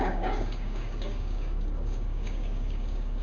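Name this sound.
puppy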